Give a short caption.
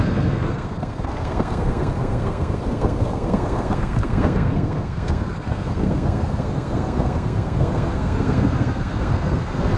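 Car driving at about 30 to 40 km/h on a paved road, heard from a roof-mounted camera.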